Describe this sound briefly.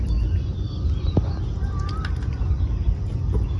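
Birds chirping on and off over a steady low outdoor rumble.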